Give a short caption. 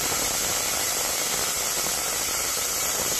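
Pressurised gas hissing loudly and steadily from a CNG skid's pipework, with no pauses.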